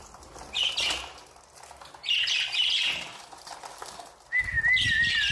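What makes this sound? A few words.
budgerigar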